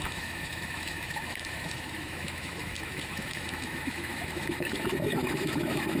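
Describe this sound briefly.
Scuba diver breathing through a regulator underwater.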